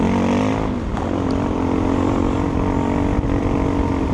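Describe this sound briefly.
Dirt bike engine running under load, its pitch rising and falling, with brief dips in pitch and level several times.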